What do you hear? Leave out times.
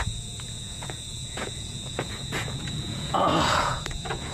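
Crickets chirring in a steady high-pitched night chorus.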